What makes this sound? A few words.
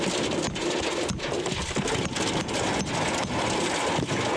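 hammer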